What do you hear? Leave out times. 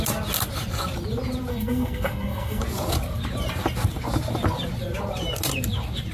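Chickens clucking with scattered irregular sharp knocks and clicks.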